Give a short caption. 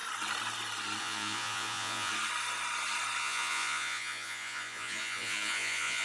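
Effer truck-mounted loader crane moving under hydraulic power: an even hiss and whir of hydraulic oil flow over the steady hum of the truck engine driving the pump.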